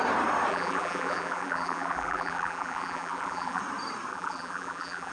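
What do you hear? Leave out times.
Street traffic.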